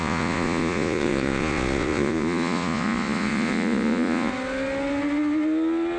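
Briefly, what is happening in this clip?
Suzuki GSX-R 750 SRAD's inline-four engine heard from onboard on track.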